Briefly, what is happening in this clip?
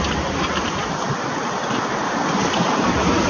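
Doosan DX225LC demolition excavator's diesel engine running under load with its hydraulic shear working, crunching broken concrete and brick rubble, with occasional knocks.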